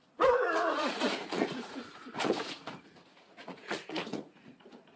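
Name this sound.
cat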